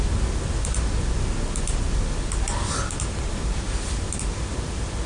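Computer mouse button clicking about four times, each click a close pair of sharp ticks, over a low steady room hum.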